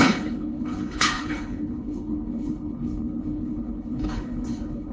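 Two sharp clacks about a second apart, then a few faint short swishes, as medical supplies are handled while a blood draw is prepared.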